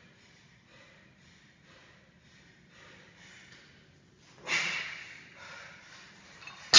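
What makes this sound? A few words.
barbell drop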